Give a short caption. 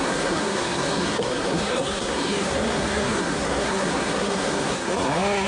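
Honeybees buzzing over an open hive.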